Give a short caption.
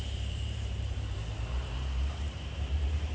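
City street ambience beside a busy avenue: a steady low rumble of passing road traffic.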